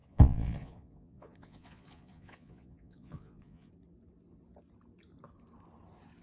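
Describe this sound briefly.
A person biting into and chewing a fast-food sandwich close to the microphone, with crunching and some rustling of the paper wrapper.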